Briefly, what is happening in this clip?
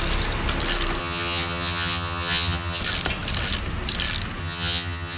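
Ratchet wrench clicking in repeated runs as bolts on the steel end plate of a street sweeper's main barrel broom are worked, with a few sharper knocks.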